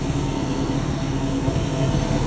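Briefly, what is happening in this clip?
Volvo EC210D excavator's Volvo D5E four-cylinder diesel engine idling steadily.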